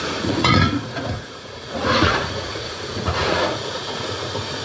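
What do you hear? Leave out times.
Kitchen tap running steadily into a plastic gallon jug as it fills.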